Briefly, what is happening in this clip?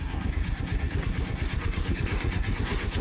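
Marshall single-cylinder two-stroke diesel tractor running as it drives in, with a rapid, even pumping beat.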